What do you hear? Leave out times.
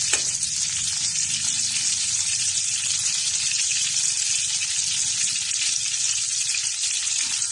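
Food sizzling steadily in hot oil in a steel wok, stirred with a metal spatula.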